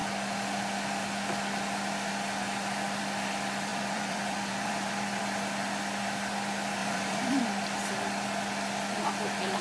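A steady mechanical hum runs throughout while a pot of broth boils on the stove. A short murmur of a voice comes about seven and a half seconds in.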